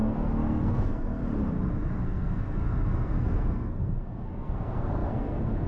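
The Genesis R-Spec's 5.0-litre V8, tuned for E85, running steadily while the car cruises, heard inside the cabin with road and tyre noise. The engine's hum is clearest in the first second or so, then blends into an even rumble, with a brief lull about four seconds in.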